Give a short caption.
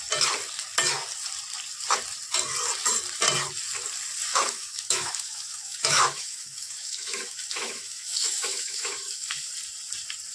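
Sliced onions sizzling in hot oil in an aluminium kadai.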